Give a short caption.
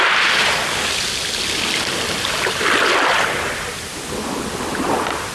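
Sea waves. First a steady rush of surf with a low rumble.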